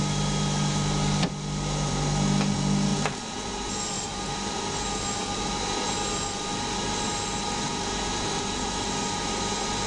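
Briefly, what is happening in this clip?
Small benchtop CNC lathe cutting a Delrin part on a finishing pass at 0.1 mm per rev. The motor and spindle run with a steady whine.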